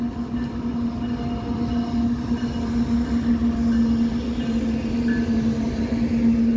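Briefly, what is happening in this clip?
Freight train passing close by.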